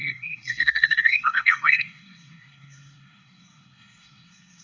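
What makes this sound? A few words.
songbird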